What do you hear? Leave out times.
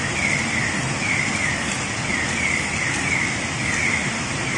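Night-time jungle ambience: a small animal repeats a short call that falls in pitch, over and over at an even pace, above a steady background hiss.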